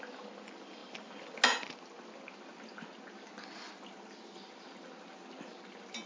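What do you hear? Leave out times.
Rice-and-banana appams deep-frying in a kadai of oil kept on a low flame, a steady soft bubbling sizzle.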